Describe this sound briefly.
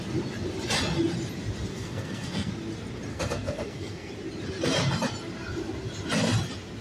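Double-stack intermodal well cars of a freight train rolling past.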